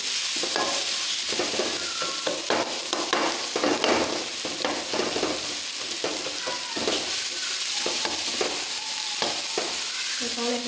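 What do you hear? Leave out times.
Chopped onions, tomato and spices frying in hot oil in a metal kadai, sizzling steadily, while a perforated metal ladle stirs and scrapes the pan in repeated strokes.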